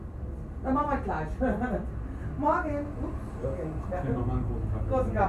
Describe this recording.
Bäckerei mit Minisupermarkt. Ein perfekt authentischer Ort, um in einheimisches Treiben eintauchen zu können. Die neuesten Nachrichten stehen nicht in der Zeitung, sondern diese erfährt man hier!